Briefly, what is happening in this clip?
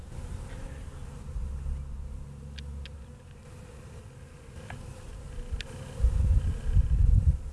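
Honey bees buzzing at a hive entrance, a steady hum of many wings from a colony active again after winter.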